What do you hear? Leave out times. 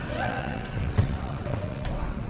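Rubber dodgeballs being thrown, thudding off players and bouncing on the court floor, several sharp hits scattered through, in a large indoor sports hall. Players are shouting and chattering throughout.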